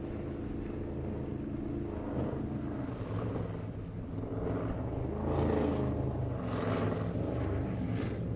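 Cigarette performance boat's engines running hard as it passes, a steady drone whose pitch shifts. Several rushing bursts of water and spray in the second half.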